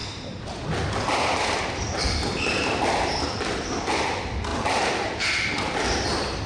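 Squash rally: the ball struck by rackets and smacking off the court walls in a series of sharp hits, with short high squeaks from the players' shoes on the court floor.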